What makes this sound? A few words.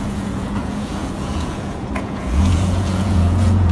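car engine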